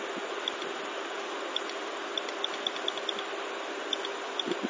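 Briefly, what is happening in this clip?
Steady background hiss with a faint low hum, with a few faint scattered ticks.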